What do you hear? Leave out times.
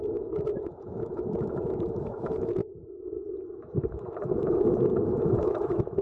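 Underwater sound picked up by a camera below the surface.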